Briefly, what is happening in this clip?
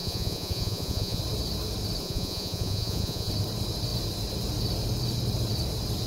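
Crickets trilling in a steady, high-pitched chorus with an even pulse.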